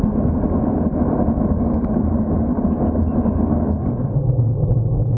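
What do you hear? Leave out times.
Wind and road rumble on a bicycle-mounted camera microphone while riding at about 30 km/h, with a car engine running close by.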